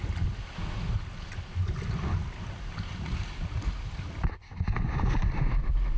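Wind noise on a GoPro's microphone over the splash and slosh of water around a paddled sea kayak. A sharp knock comes about four seconds in, after which the wind noise is louder.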